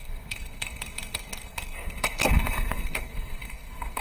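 Paintball markers firing across the field: scattered sharp pops, several a second, with a louder knock about two and a half seconds in.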